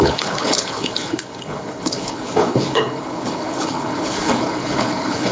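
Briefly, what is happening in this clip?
A spoon stirring soaked rice into boiling chicken broth in a metal pot.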